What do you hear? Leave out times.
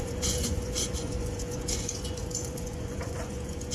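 Scattered light clinks and clicks of small hard objects, about ten in all, over a steady hum.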